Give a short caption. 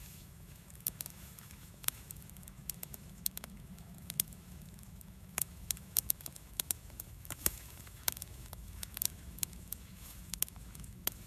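Small campfire of twigs and cardboard crackling.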